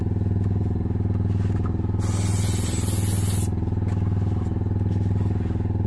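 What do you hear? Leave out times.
Airbrush spraying varnish in hissing bursts.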